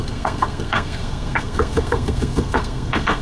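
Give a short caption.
Chef's knife dicing carrots on a bamboo cutting board: quick runs of sharp knocks as the blade hits the board, broken by short pauses.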